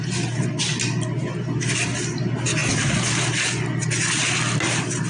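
Metal kitchen tongs working in a pot of cooked squash in syrup: the leaves and plastic bag covering the pot rustle and crinkle, with wet squishing, and there is a sharp metallic clink about five seconds in.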